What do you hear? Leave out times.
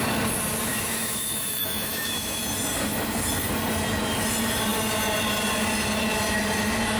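Double-stack intermodal container cars rolling past at speed: a steady heavy noise of steel wheels on rail, with drawn-out wheel-squeal tones held throughout.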